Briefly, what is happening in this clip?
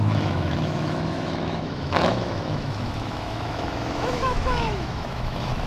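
Cars driving past with engines revving hard. A Lamborghini Aventador SVJ's V12 accelerates away.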